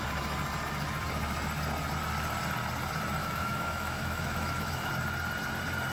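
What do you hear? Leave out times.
Helicopter running on the ground with its rotor turning.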